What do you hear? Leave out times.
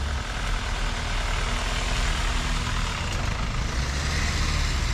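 Car engines running at low speed as they creep round a hairpin bend, a steady low rumble throughout.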